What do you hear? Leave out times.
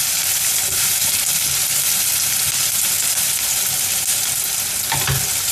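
Sliced onions sizzling in hot oil in a frying pan as they fry toward translucent, stirred with a wooden spatula that scrapes and clicks against the pan.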